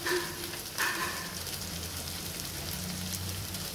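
Thick mutton liver masala gravy simmering in a pan, bubbling and sizzling steadily. Two short ringing tones sound in the first second and a half.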